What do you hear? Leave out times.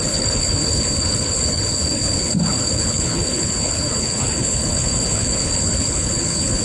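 Steady, high insect drone of crickets, two fixed shrill tones that carry on unbroken.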